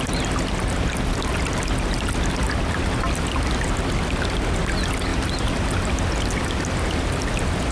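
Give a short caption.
Shallow rocky mountain stream flowing and splashing over stones in a steady, unbroken babble of water.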